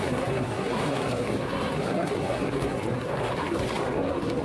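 Single-cylinder four-stroke 15 hp Zongshen engine of a Pomor motor towing dog running steadily while the machine is tipped onto its side. It cuts out at the very end, as the tilt trips the oil-level sensor in the crankcase.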